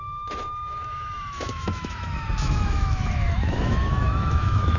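Warning siren wailing, the signal that starts an earthquake drill: its pitch holds high, sinks slowly, then rises and holds again about 3.5 seconds in. A low rumble swells beneath it about 2.5 seconds in.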